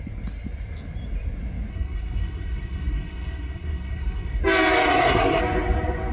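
TasRail TR04 diesel locomotive's horn sounding for a level crossing: one loud blast of several tones together, starting abruptly about two-thirds of the way in and fading over the next second or two.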